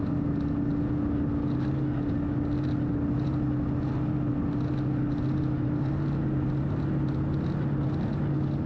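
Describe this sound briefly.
Snowmobile engine running at a steady cruising speed while travelling, a constant drone whose pitch hardly changes.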